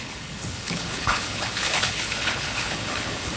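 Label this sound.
throat clearing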